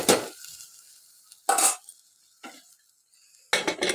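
Steel spoon stirring and scraping dal frying in masala oil inside a steel pressure cooker, with a sizzle. A quick run of strokes opens, the sizzle dies down, then one burst of stirring about two seconds in and a few more strokes near the end.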